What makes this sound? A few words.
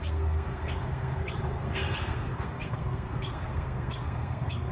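bird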